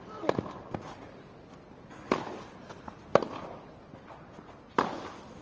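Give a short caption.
A tennis rally on a grass court.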